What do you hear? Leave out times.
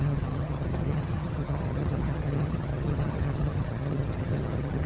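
Wind buffeting the microphone of a bicycle-mounted camera while riding at speed, a steady low rumble with no breaks.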